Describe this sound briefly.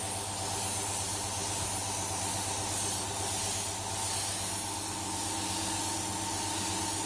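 Air compressor running steadily with a low hum, under the hiss of a Walcom spray gun with a 1.8 nozzle spraying textured bumper paint.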